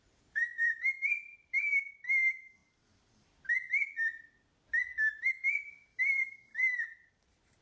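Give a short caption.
Cockatiel whistling a tune: clusters of short, slightly rising whistled notes, phrase after phrase with brief pauses between.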